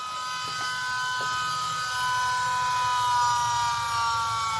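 Volvo electric power steering pump running, a steady electric whine over a low hum that slowly sinks in pitch as the pump speed drops. The system is still being bled, with minor air bubbles in the fluid.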